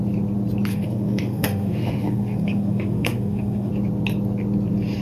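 A person chewing a mouthful of Whopper with fried pickles and bacon: faint, scattered crunches and mouth clicks over a steady low hum.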